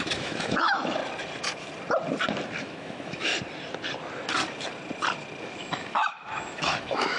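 A small black-and-white dog giving short, sharp play barks and yips about six times as it chases and mouths a ball, the loudest near the end.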